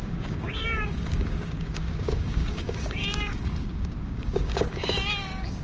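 Black stray cat meowing three times, short calls that rise and fall in pitch about two and a half seconds apart, the last one longer.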